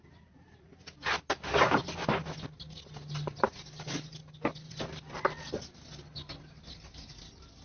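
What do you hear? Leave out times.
A clear plastic straightedge handled on plywood sheets: scattered taps, clacks and short scrapes as the ruler is laid down and shifted.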